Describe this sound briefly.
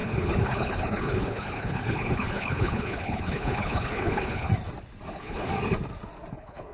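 Radio-controlled Axial Wraith rock racer driving hard through snow and dead leaves: its electric motor and drivetrain running and its tyres churning and spraying snow.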